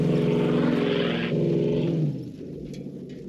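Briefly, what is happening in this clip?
Chevrolet Silverado's V8 running through an AWE 0FG quad-tip catback exhaust, revving and accelerating hard, its pitch rising and falling.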